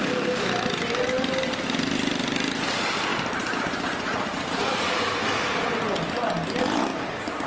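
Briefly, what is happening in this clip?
Motorcycle engine running with its pitch wavering up and down, over chatter and noise from a crowd.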